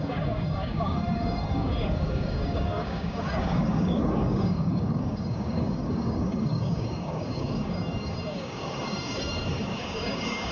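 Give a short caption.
F-22 Raptor's twin turbofan jet engines running loud in a display pass.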